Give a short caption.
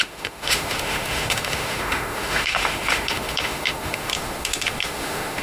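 Scattered rustles, scrapes and clicks of jute twine being pulled taut and wrapped around a wooden crossbar pole lashed to a tree trunk, with shuffling in dry leaf litter.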